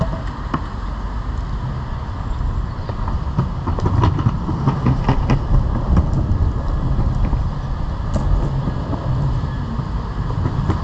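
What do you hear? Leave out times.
Pantheon Trip longboard's wheels rolling over pavement.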